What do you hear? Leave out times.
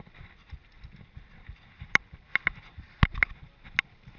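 Low rumble on a helmet-mounted camera's microphone, with scattered sharp clicks and knocks from a mountain bike rolled slowly over a gravel path.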